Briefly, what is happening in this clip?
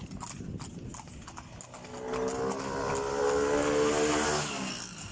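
Hooves of a two-horse carriage clip-clopping on asphalt.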